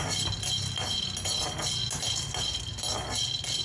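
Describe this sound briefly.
Metal slotted spoon stirring nuts and seeds in a dry pan: rapid scraping and clinking of the spoon on the pan, with the nuts rattling as they are tossed. It comes in three long spells of stirring with short pauses between.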